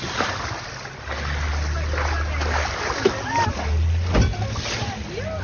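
Motorboat engine drone with water rushing and splashing along the hull. The drone fades out briefly twice. There are two sharp thumps, one near the start and one near the end, from the hull slapping down on the waves.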